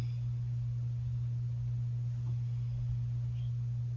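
A steady low electrical hum, one unchanging low tone with no rise or fall.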